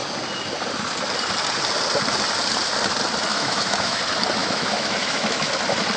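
Steady rush of running hot-spring water from the stream and falling spouts, an even hiss.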